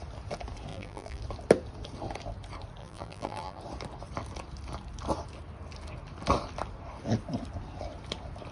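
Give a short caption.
Staffordshire bull terrier chewing a raw pork trotter: irregular wet crunches and cracks.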